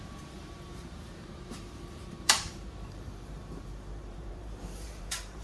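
Steady low hum of a Škoda RegioPanter electric train's ventilation and on-board equipment while it stands still, with a faint steady whine over it. A sharp click about two seconds in and two lighter clicks near the end.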